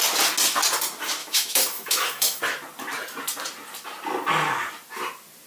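Dog's claws clattering on a laminate floor as it runs and scrambles, a rapid, irregular run of clicks that is loudest at the start and thins out afterwards.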